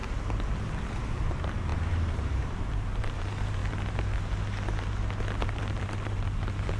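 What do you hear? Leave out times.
Rain falling on a wet city street, a steady hiss of many small drops pattering on the paving, over a steady low rumble.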